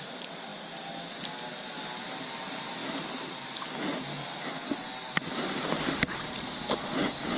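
A steady background rumble with a faint hum. From about halfway, the handheld camera is moved and handled, giving rustles and a few sharp clicks, the loudest a little after the middle.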